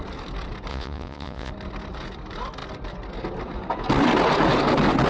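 Car driving through snow, its engine and tyres making a steady low rumble. About three and a half seconds in, a loud rush of noise lasting a second and a half as the car ploughs into deep snow and snow sprays over the windscreen.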